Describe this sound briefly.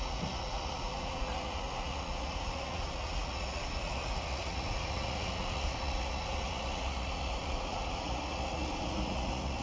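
Steady wind noise on the microphone.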